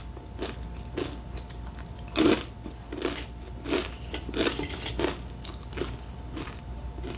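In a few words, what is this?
chewing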